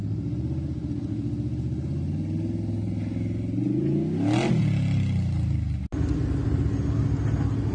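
Motorcycle-engined mini modified pulling tractor running, its engine pitch sweeping up and back down about four and a half seconds in. After an abrupt cut, another mini pulling tractor's engine runs steadily.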